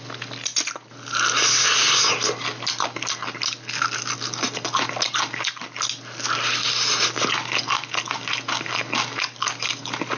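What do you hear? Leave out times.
Crunching bites and chewing of crispy, sauce-glazed fried chicken, repeated irregularly in thicker spells with short lulls.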